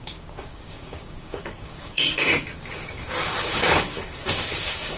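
Cutlery and dishes clattering: two sharp metal-on-plate clinks about two seconds in, then another clink a second and a half later.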